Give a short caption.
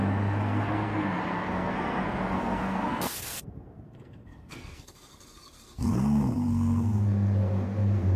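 Sports car engines.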